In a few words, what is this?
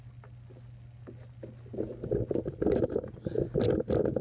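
camera handling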